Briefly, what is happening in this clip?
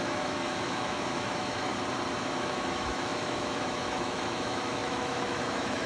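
CNC milling machine cutting metal with a two-flute roughing end mill.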